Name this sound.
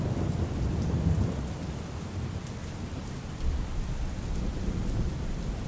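thunderstorm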